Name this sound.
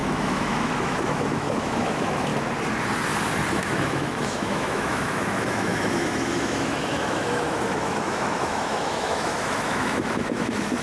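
traffic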